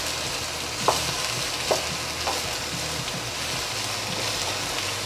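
Eggplant, bell pepper and chili sizzling in oil in a nonstick wok while a wooden spatula stirs and turns them, with a few short scrapes and knocks of the spatula against the pan.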